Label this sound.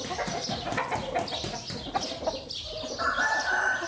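rooster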